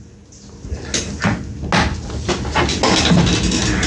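Light clicks and taps of an Alexandrine parakeet's beak and feet on a computer keyboard and mice, the sharpest about two seconds in, with a scraping rustle over the last second.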